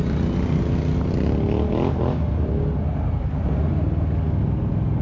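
ATV engine running while riding, with the revs rising briefly about one to two seconds in.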